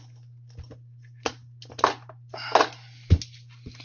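Handling noise on a workbench: scattered clicks and knocks as a tool battery pack is moved into place, the loudest a heavier thump about three seconds in, over a steady low hum.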